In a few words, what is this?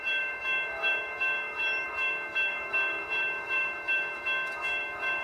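crossing bell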